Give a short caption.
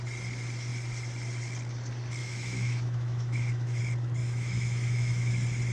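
Metal lathe running, its motor giving a steady low hum while a lathe tool turns down a round metal bar, the cutting adding a hiss and a thin whistle that start and stop as the tool feeds in and out.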